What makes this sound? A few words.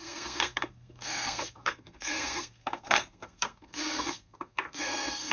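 drill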